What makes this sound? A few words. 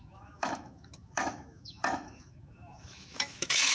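scraper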